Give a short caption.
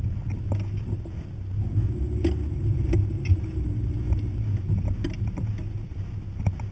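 Hummer's engine running at low revs as it drives slowly over rough dirt track, with scattered knocks and rattles as the truck jolts over bumps.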